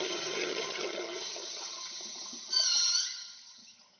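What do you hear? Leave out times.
Urinal flush valve flushing: a sudden rush of water into the bowl that slowly dies away.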